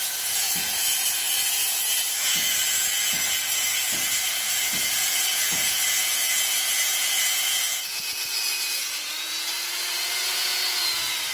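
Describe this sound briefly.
Electric hand drill, held in a lever-and-chain press rig, boring holes through a steel truck chassis rail. Its motor whine sags and recovers again and again as the bit bites into the steel, with a couple of sharp metal clicks.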